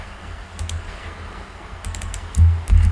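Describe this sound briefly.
Scattered computer keyboard keystrokes and mouse clicks, with a few short low thumps.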